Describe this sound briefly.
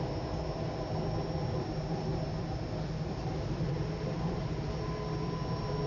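Running noise inside a moving MRT Jakarta 1000 Series (Nippon Sharyo) metro car: a steady low rumble of wheels on rails, with a thin steady high tone over it.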